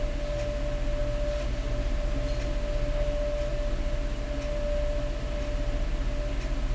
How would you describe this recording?
Equipment: Marantz PMD661 and a stereo pair of DPA 4060s.